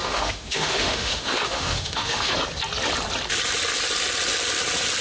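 Hands mixing raw chicken pieces with turmeric in a large metal pot, with irregular wet handling sounds; about two-thirds of the way through, a steady stream of water starts pouring into the pot to wash the chicken.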